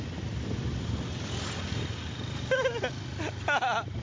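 Motor vehicle engine running steadily, a low rumble under road and wind noise from travelling on the road. Brief bits of a voice come in near the end.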